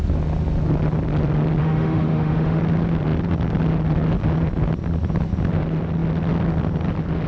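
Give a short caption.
SimToo Dragonfly camera drone's propellers and motors buzzing steadily, heard close from the drone itself, the pitch stepping up and down as it manoeuvres.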